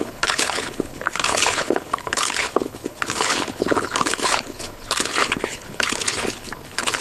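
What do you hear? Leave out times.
A bare hand mixing raw pork leg chunks with sliced carrots, shallots, garlic and seasonings in a plastic bowl: a dense, irregular stream of wet squishing and crunching as the pieces are turned over and knock against the bowl.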